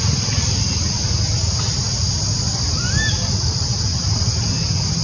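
Tropical forest ambience: a steady high-pitched insect drone over a low steady rumble, with one short rising chirp about two and a half seconds in.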